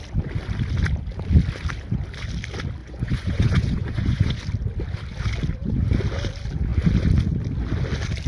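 Wind buffeting the microphone, with shallow water splashing and sloshing around the feet of someone wading in ankle-deep water.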